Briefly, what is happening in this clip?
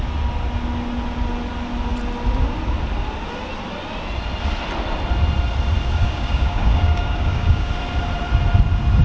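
DB ICE 3 high-speed electric train approaching.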